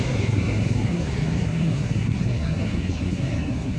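Beach ambience: a steady low wash of ocean surf, with a faint motor hum underneath.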